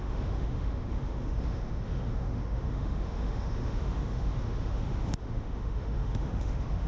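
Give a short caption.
Steady cabin noise of a Jeep Wrangler at highway speed: a low rumble of tyres and engine with wind rush.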